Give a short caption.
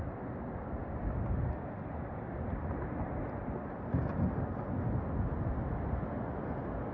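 Flash-flood torrent of muddy water rushing down a street, a steady, unbroken rushing noise.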